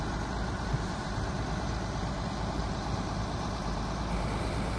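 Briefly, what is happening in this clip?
Heavy earthmoving machinery's diesel engine running steadily.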